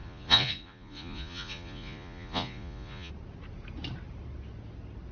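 Sharp metallic clinks and small clicks of metal pipe fittings and a pressure gauge being handled and screwed together by hand. The sharpest clink comes about half a second in, with others near the middle and about four seconds in.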